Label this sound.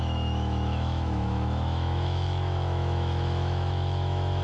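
pickup truck engine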